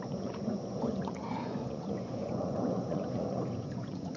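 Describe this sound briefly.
Creek water sloshing and churning around a wader's legs as he wades steadily upstream, swelling and easing with his strides.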